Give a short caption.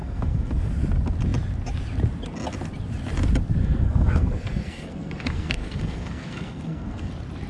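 Wind buffeting a chest-mounted action camera's microphone as a low, uneven rumble, with water against a kayak hull and scattered sharp clicks and knocks from handling a baitcasting rod and reel.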